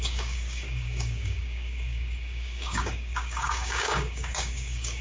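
Small clicks and rustling of rubber hoses and fittings being handled in an engine bay, with a louder scrape and rustle about four seconds in as a hose is pulled.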